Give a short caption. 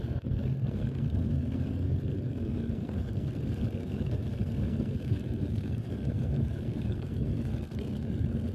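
Inside a moving car on a rain-soaked road: a steady low engine and road drone, with an even hiss of water over it.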